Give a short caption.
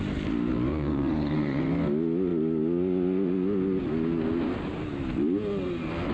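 MX2-class motocross bike engine heard from onboard while racing, its pitch rising and falling over and over as the rider opens the throttle, shifts and backs off between corners and jumps.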